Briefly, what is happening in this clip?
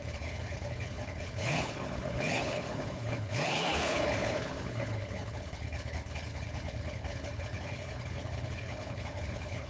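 Exhaust of a 1972 Dodge Dart Swinger's 360 small-block V8 with a 284/484 Mopar Performance purple shaft cam, running through stock manifolds and 2.5-inch pipes into dumped 40-series Flowmaster mufflers. It idles and is revved repeatedly, in several short blips and three longer revs that rise and fall back to idle.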